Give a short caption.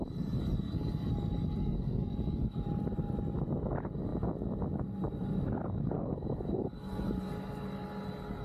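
Fliteboard Ultra eFoil's electric motor and propeller whining steadily at speed, with water and wind rushing past.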